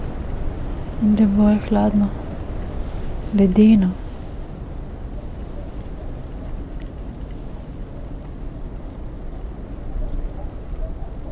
tree crown poems, Piramida - snow, wind and umbrella